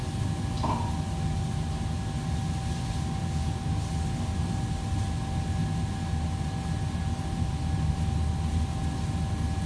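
Steady low hum of kitchen ventilation fans, with a thin steady whine over it and one brief higher-pitched sound about a second in.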